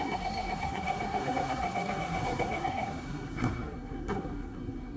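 Metro train door-closing warning: a steady high tone for about three seconds, then two sharp knocks as the train's sliding doors and the platform screen doors shut, over the hum of the stopped train.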